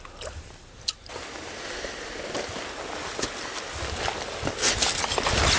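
Shallow stream water sloshing and splashing as someone wades through it, with scrapes and knocks of boots on stones. Quiet at first, growing busier and louder from about a second in, and loudest near the end.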